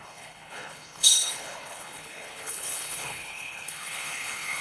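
Handheld portable electric bidet sprayer: a sharp click about a second in, then its small battery-powered water pump starts and runs with a steady high whine from about three seconds in.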